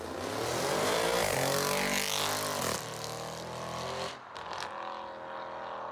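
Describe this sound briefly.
A sports car accelerating hard past, its engine note climbing loudly.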